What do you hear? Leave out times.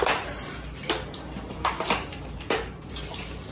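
Knife and pan knocking and clattering while smoked brisket is sliced and handled: a scatter of short, irregular knocks.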